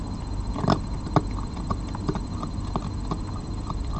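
Red fox crunching dry kibble off a plate: quick, irregular crunches and clicks, with a louder crunch about a second in.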